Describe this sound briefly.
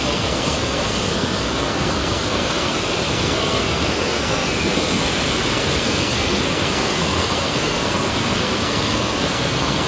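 Steady rush of river water pouring over a low stepped concrete weir.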